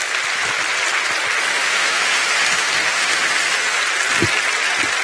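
Audience applauding in a large hall: a steady spread of clapping.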